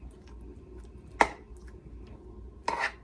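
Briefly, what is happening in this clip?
Metal spoon scraping and knocking against a mixing bowl and a metal baking pan while a soft bread mixture is spooned out and spread: scattered sharp clicks and short scrapes, irregularly spaced.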